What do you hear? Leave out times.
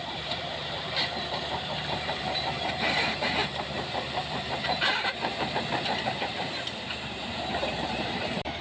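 Shantui crawler bulldozer's diesel engine running under load while its steel tracks clatter as it pushes sand.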